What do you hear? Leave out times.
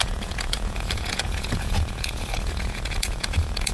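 Hand work on plastic dashboard trim and instrument-cluster parts: scattered sharp plastic clicks and light knocks.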